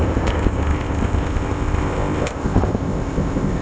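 Steady low rumble of a moving open-top tour bus, with wind buffeting the microphone.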